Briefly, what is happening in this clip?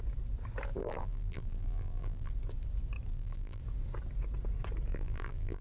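Close-up chewing and biting of soft food, with a black plastic fork scraping and tapping in a black plastic takeout bowl. Many short clicks come throughout, over a steady low hum.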